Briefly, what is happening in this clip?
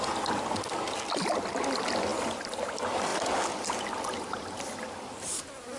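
Kayak paddling: the paddle blades swish through the water in irregular strokes, with a few sharp knocks of the paddle against the plastic hull, and insects buzzing around the microphone at times.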